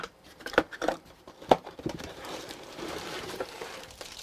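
Cardboard packaging insert being pulled out of a product box and handled: about four sharp knocks and scrapes in the first two seconds, then a steady rustle of cardboard and packaging.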